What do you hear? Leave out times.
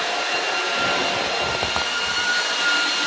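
Steady whooshing air noise of a running electric fan, with a faint high whine held at one pitch.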